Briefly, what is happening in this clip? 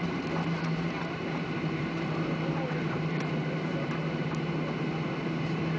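Jet airliner cabin noise as the plane rolls along the runway after landing: the engines and airflow make a steady noise with a low hum, heard from inside the passenger cabin.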